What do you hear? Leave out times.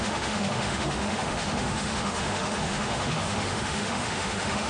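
Narrow-gauge train under way on the Ffestiniog Railway: a steady running noise from the locomotives and the wheels on the rails, heard from the carriage right behind the steam engine's coal bunker.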